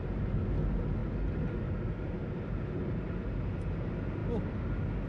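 Steady road noise inside a moving car cruising on a concrete highway: tyre roar and engine hum, heaviest in the low end.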